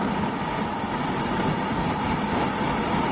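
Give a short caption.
Suzuki SV650's V-twin engine running steadily at cruising speed on the move, mixed with heavy rushing wind noise.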